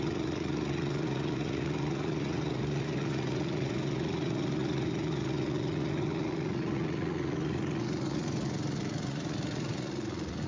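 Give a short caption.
Small boat's motor running steadily at speed, with water rushing and splashing along the hull.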